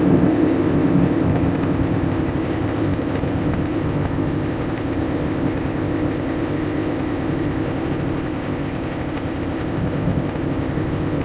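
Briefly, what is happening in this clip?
A vehicle engine running at a steady cruising speed while driving along a road: a constant drone over road and wind noise, its pitch easing down slightly over the stretch.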